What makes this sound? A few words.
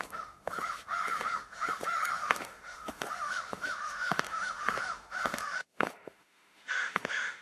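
crow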